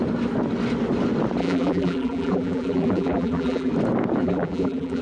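Car ferry's engines running with a steady low hum, with wind buffeting the microphone in irregular gusts on the open deck.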